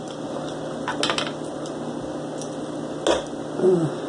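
Metal fork clicking and tapping against the plate while cutting a potato: a few light clicks about a second in and one sharp click a little over three seconds in, followed by a brief low sound falling in pitch.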